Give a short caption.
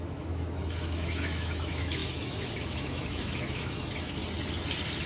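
Gram-flour batter dripping through a perforated ladle into hot oil in a kadai, sizzling as the boondi fry.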